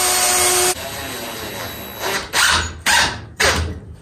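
Cordless drill driving a screw into a 2x4 wooden frame: the drill runs steadily with a whine for about a second and stops, then gives three short, loud bursts about half a second apart as the screw is driven home.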